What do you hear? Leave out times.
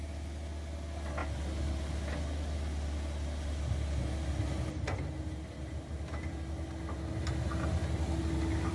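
CAT 307 amphibious excavator's diesel engine running steadily with a low hum.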